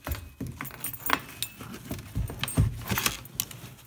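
Shoes being handled and put away on closet shelves: a busy run of small clicks, clinks and rattles, with a couple of heavier bumps about two and a half to three seconds in.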